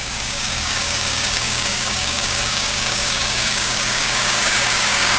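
Onion paste sizzling in hot oil in a frying pan, a steady crackling hiss that swells over the first second as the wet paste goes into the oil.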